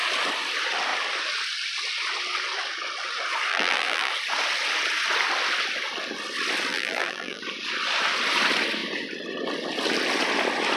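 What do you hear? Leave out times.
Small waves washing onto a sandy lake shore, mixed with wind gusting across the microphone; the rushing rises and falls in uneven swells.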